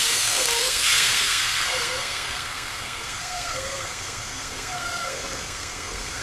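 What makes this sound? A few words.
train air hiss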